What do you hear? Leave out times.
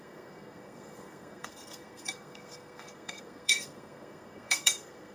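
Dishes clinking as small plates of spices are picked up, tipped over a steel bowl of chicken and set down.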